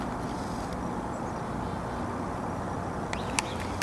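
Steady low outdoor background rumble, with a couple of brief faint clicks near the end.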